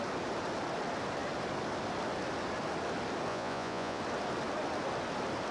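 Floodwater rushing steadily through a street in an even, unbroken roar of water.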